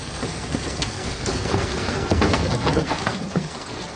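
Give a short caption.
E-bike tyres and the wheels of a towed cabin trailer rolling over dry leaves and twigs on a forest trail: a continuous low rumble strewn with crackles and snaps.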